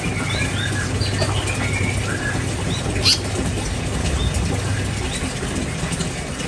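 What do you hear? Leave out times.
Steady hiss of rain falling on an aviary, with small songbirds chirping now and then.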